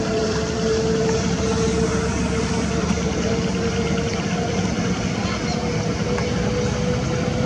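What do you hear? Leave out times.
An engine running steadily, a continuous hum holding a nearly even pitch.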